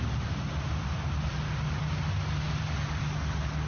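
Steady road traffic on a flooded street: car engines and tyres swishing through shallow floodwater, over a constant low hum.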